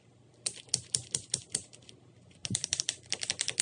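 Bicycle thumb shifter, its shell off, ratcheting as the lever is pushed back and forth through its index positions: two runs of quick, sharp clicks. This comes after cleaning and re-lubing, when the shifter works well again.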